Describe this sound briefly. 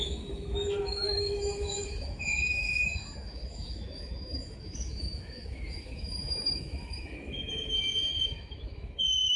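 Passenger train coaches rolling past.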